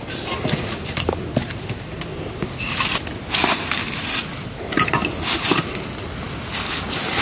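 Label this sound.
dry vegetation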